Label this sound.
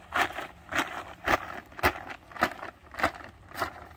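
plastic bag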